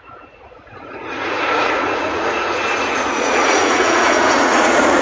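Jet2 Holidays jet airliner on final approach, passing low overhead. Its engine roar swells up from about half a second in and keeps growing louder, with a high whine over it.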